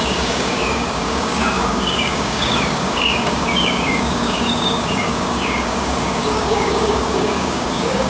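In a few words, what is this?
ambient noise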